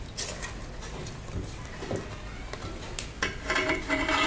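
A metal spoon stirring boondi raita in a metal bowl: soft scrapes and light clinks of spoon on bowl.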